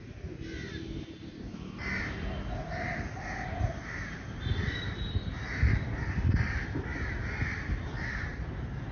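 Crows cawing over and over, the calls starting about two seconds in, over a steady low outdoor rumble. A couple of sharp low thumps a little past halfway are the loudest sounds.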